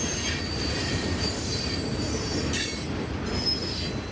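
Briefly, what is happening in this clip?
Freight cars of a Louisville & Indiana Railroad train rumbling steadily through a grade crossing: a continuous low rolling noise of wheels on rail, with thin high wheel squeal coming and going.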